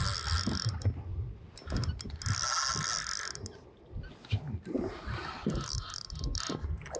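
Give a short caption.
Fishing reel ratcheting and whirring in four bursts as a hooked fish is fought on a bent rod.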